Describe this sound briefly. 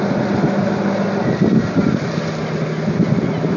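A fishing boat's diesel engine running at slow speed, a steady low hum.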